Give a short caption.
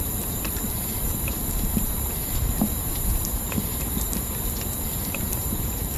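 Night-time wildlife ambience recording: a steady high-pitched chorus with scattered faint clicks.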